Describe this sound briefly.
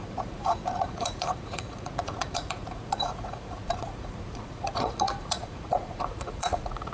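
Hand tools and metal engine parts clicking and clinking irregularly as a socket ratchet and a belt pulley are worked by hand.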